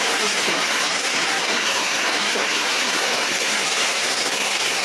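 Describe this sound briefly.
Spring water gushing steadily from a pipe spout and cascading over rocks into a shallow pool, an even rush of splashing water.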